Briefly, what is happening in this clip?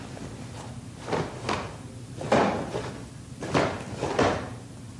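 Sharp snaps of a cotton karate gi with each quick strike and block, with bare feet planting on the mat during a kata. There are about a dozen sudden snaps at uneven intervals, some in quick pairs.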